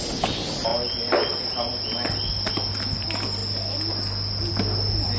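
A steady, high-pitched insect drone that starts abruptly about a second in and holds, with scattered footsteps on stone stairs.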